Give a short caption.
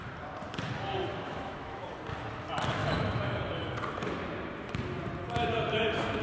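Basketballs bouncing on a hardwood gym floor, a string of short thuds, with people talking and calling out over them throughout.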